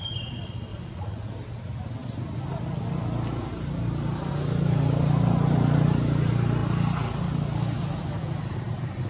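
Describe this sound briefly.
Forest ambience.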